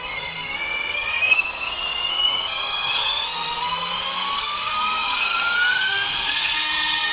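Stepper motor on an Allegro driver at 1/8 microstepping, being accelerated: a whine of several tones rising steadily in pitch together, which levels off and holds steady about a second before the end. The motor keeps up without stalling through the speed-up.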